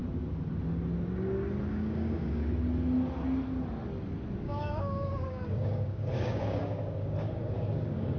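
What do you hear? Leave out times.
Car engines accelerating and revving as a group of cars pulls out onto the road, the engine pitch climbing and dropping through gear changes.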